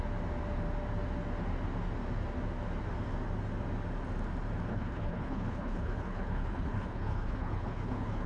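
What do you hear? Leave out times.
Tokyo Metro 02 series subway car running at speed, heard inside the passenger cabin: a steady low rumble of wheels and running gear, with a faint whine coming and going.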